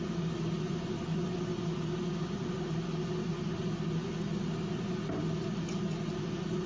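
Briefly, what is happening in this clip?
A steady mechanical hum that does not change.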